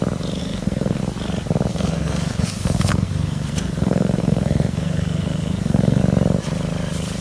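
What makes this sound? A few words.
cat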